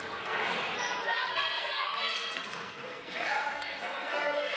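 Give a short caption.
Echoing gym sound of a youth basketball game: a basketball dribbling on the hardwood court under shouting voices from players and spectators.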